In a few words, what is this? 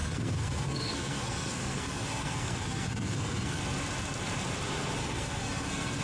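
traffic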